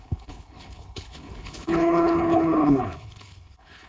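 A cow mooing once: a single call of about a second, steady in pitch and then dropping at the end, with faint rustling and light clicks around it.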